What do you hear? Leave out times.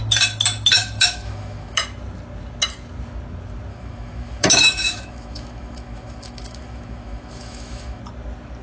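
A metal spoon and ceramic dishes clinking and scraping as salad is spooned from a bowl onto a plate.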